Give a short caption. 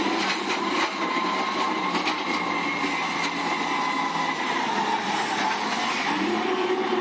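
Pettibone Cary-Lift rough-terrain forklift's engine running hard under load.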